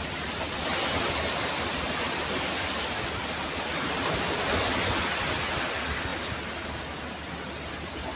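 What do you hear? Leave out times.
Sea waves washing onto the shore.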